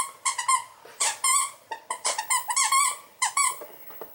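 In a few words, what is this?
squeaky toy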